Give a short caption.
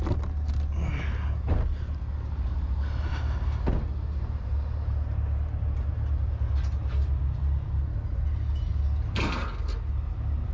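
A vehicle engine idling with a steady low rumble, under scattered knocks and clanks.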